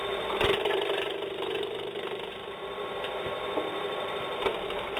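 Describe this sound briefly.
Electric-motor-driven branch chipper running and chipping branches fed into its chute: a steady whir with continuous wood crackling and splintering, and about six sharp cracks as pieces are cut.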